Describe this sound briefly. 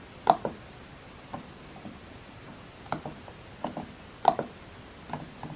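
Plastic control-panel buttons on an Epson WorkForce Pro WF-M4119DW printer clicking as they are pressed, one at a time, while characters are picked on its on-screen keyboard.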